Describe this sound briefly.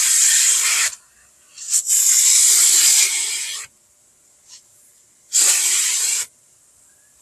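Car wash vacuum hose with an orange plastic nozzle sucking and rasping over the car's floor carpet.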